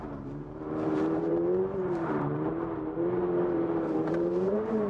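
Toyota GR86's 2.4-litre flat-four engine running at high revs under throttle, its pitch rising and falling as the car is held sliding in a drift, heard from inside the cabin. The note climbs about one and a half seconds in and again near the end, then drops away.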